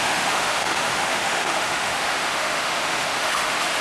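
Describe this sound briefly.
Heavy rain falling steadily on a flooded street, an even hiss with a few sharp taps.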